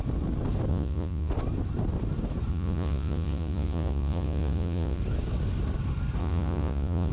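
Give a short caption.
Kawasaki Versys 650 parallel-twin motorcycle riding along at a steady pace, its engine partly covered by wind buffeting on the microphone.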